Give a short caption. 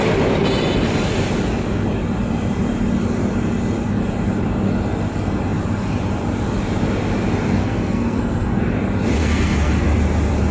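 HSG TX12036S-9 12 kW heavy-duty tube laser cutting machine running: a steady mechanical hum.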